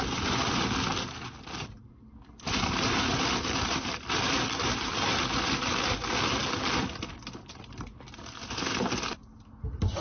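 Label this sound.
water tap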